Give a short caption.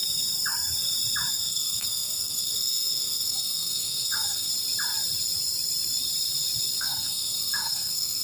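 Steady high-pitched chorus of night insects such as crickets.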